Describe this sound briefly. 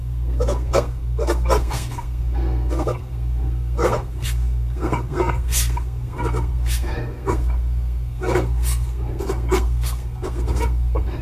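Pilot Juice gel pen writing numbers on notebook paper: the tip scratches and taps in short, irregular strokes. A steady low hum runs underneath.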